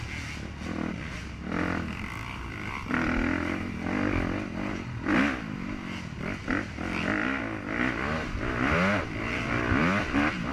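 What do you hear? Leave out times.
KTM dirt bike engine running under the rider, heard from the rider's helmet.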